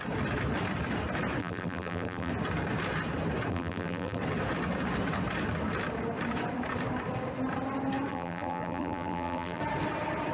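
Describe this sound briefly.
Historic N3 tram under way: steady running rumble and rattle of the car body and wheels on the rails, with a whine from the traction motors and gears that climbs slowly in pitch as the tram gathers speed.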